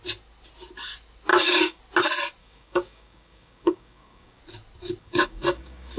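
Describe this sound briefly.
Kitchen food-preparation handling sounds: a series of light clicks and taps.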